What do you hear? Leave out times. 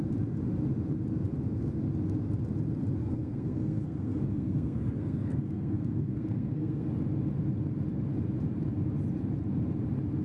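Airliner cabin noise: a steady low rumble of the engines and the air rushing past the fuselage, heard from inside as the plane climbs away after takeoff.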